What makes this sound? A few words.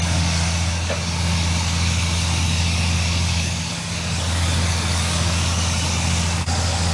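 drilling rig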